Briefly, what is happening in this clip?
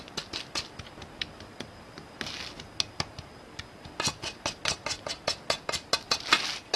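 Metal spoon stirring biscuit-crumb crust mix in a metal baking pan.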